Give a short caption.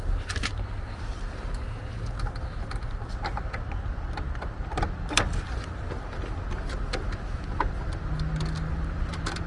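Scattered light clicks and small rattles of hands handling wires and small tools in an air conditioner condenser's control panel, over a steady low rumble.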